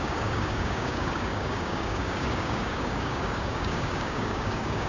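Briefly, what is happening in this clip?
The fast-flowing Swat River: a steady wash of moving water.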